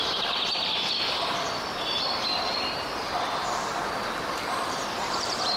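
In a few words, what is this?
insects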